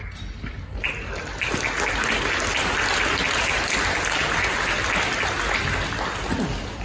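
Audience applauding in a concert hall: a few scattered claps swell quickly into full applause, then die away near the end.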